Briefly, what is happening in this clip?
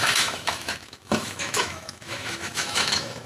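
A hand kneading raw chicken pieces with sliced onions and spices in a steel bowl, making a series of soft, irregular squishing and rustling noises.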